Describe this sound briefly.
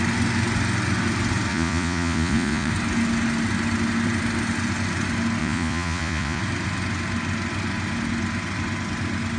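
A John Deere tractor pulling a red mower and a red ride-on mower running steadily as they cut the grass, their engine hum slowly fading as they move away.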